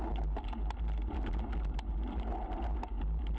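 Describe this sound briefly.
Mountain bike ridden fast along a dirt forest trail, heard from a camera mounted on the rider or bike: heavy wind rumble buffeting the microphone over tyre noise, with frequent small knocks and rattles as the bike goes over bumps.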